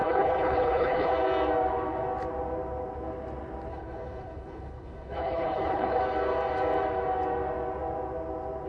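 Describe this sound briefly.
Horn of a diesel locomotive, UP SD70M 4636, at the head of an approaching freight train. It sounds five long blasts of a chord of steady tones.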